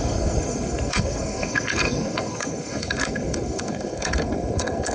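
Scattered light clicks and taps of hands working at a plastic toy package to open it, with one sharper click about a second in.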